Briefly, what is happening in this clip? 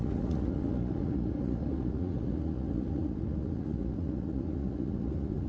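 Boeing 737-700 landing roll heard from inside the cabin: a loud, steady rumble of engines and wheels on the runway.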